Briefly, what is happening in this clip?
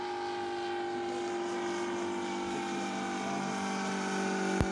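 Engine of a radio-controlled Stearman biplane model running steadily in flight overhead, a droning tone whose pitch shifts slightly as the plane moves across the sky.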